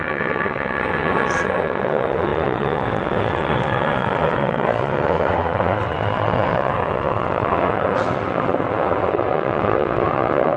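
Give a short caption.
Low pass of a military formation: an HC-130J Hercules's four turboprop engines and the rotors of two HH-60G Pave Hawk helicopters, loud and steady.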